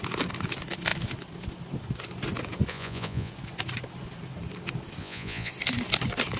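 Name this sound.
card packaging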